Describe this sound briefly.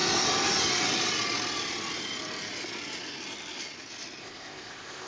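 Eight-wheeled Primal RC Mega Truck with a 400kv brushless electric motor driving: a motor and gear whine that rises and falls in pitch with the throttle, over the noise of its tyres on the gritty surface.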